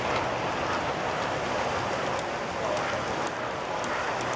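Model passenger train rolling past on the layout's track: a steady rolling rumble with a few faint clicks.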